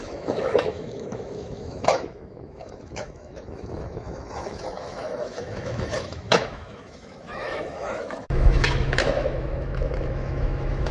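Skateboard on concrete: wheels rolling, with a handful of sharp clacks of the board's tail and deck hitting the ground. About 8.5 s in, the rolling turns suddenly louder and deeper.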